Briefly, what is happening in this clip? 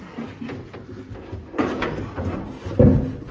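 Metal fuel tank of a VW bus knocking and scraping against the body as it is worked loose by hand: several sharp, irregular clunks with scraping between them.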